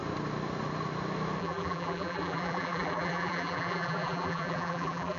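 A vehicle engine running steadily, with a passing vehicle's hiss swelling to a peak around the middle and easing off near the end.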